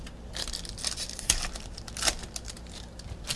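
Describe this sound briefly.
Foil trading-card packs (2020 Panini Mosaic football hobby packs) torn open one after another, the wrappers crinkling, between sharp clicks and flicks of cardboard cards being handled and stacked.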